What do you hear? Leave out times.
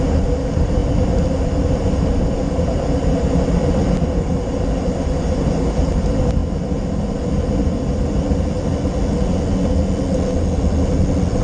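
Wind rushing over a handlebar-mounted GoPro Session's microphone as a road bike descends a mountain road: a steady, loud low rumble with the hum of the bike rolling on asphalt.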